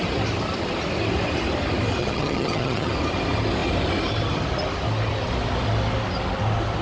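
A road vehicle moving through city traffic: a steady low engine and road rumble.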